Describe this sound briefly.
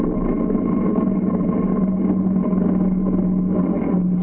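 Steady running hum and rush of a moving bicycle picked up by a camera mounted on the bike.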